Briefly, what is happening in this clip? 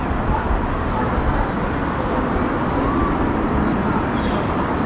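Chorus of insects in the surrounding woods: a steady high trill with a faster pulsing chirp beneath it, over low wind rumble on the microphone.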